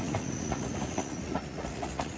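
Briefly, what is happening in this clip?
Class 56 diesel locomotive's Ruston Paxman 16-cylinder engine running under power.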